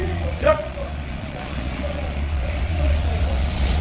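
A short shouted start command, "sijak" (Korean for "begin"), less than a second in, over a steady low rumble of a motor vehicle engine.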